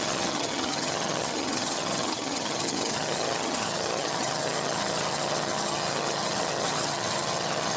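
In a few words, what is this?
lawn mower engine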